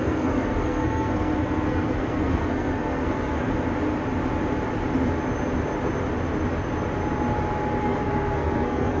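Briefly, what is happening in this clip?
JR West 201 series electric train running, heard from inside the car: a steady rumble of wheels on rail with a motor whine that slowly falls in pitch as the train's speed drops.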